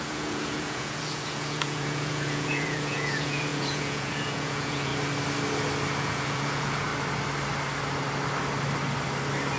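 OO gauge model Class 47 diesel locomotive running along the track with its coaches: a steady hum with wheel noise on the rails. Faint bird chirps sound over it, and there is a single click about 1.5 seconds in.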